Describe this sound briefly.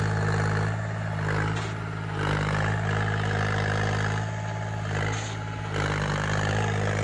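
Diesel tractor engine running steadily under load, pulling to free a trolley stuck in mud.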